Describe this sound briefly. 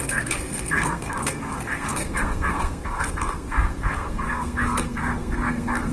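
Small birds pecking and scratching at a car's wing mirror and window.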